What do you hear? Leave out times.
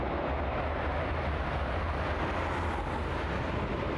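Twin jet engines of an Airbus A321 airliner at takeoff power: a steady, loud roar as the aircraft accelerates down the runway and away.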